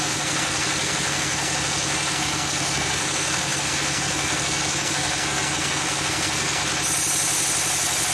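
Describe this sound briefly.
Band sawmill running with its blade cutting lengthwise through a log.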